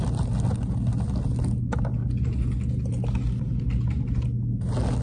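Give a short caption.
Clear plastic bag of popcorn crinkling and rustling as a hand reaches in among the kernels: many small irregular crackling clicks over a steady low hum.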